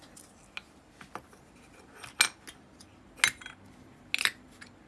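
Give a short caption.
Metal parts of an Abu Garcia Ambassadeur 5500C baitcasting reel clinking and clicking as they are handled and set down on a wooden table during disassembly: scattered sharp taps, a few of them louder.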